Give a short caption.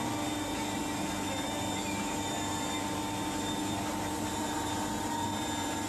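Jones & Shipman 1302 surface grinder running: its wheelhead motor and spinning grinding wheel give a steady, even hum with a couple of held whining tones.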